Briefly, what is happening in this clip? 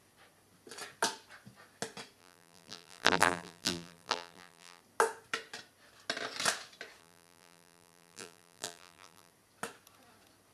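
A puppy playing with a toy.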